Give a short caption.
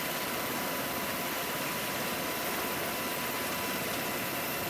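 Steady aircraft engine and rotor drone heard from on board, with a constant high whine.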